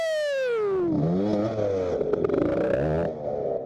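Motocross dirt bike engine revving hard: the pitch falls steadily over the first second, then climbs and drops again in two shorter revs before easing off near the end.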